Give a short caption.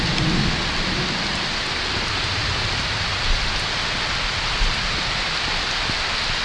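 Heavy rain pouring steadily, an even hiss of drops.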